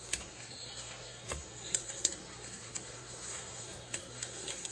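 Light clicks and crinkles of metal survival cards in clear plastic sleeves being handled and set down one by one on a blanket, over a faint steady hum.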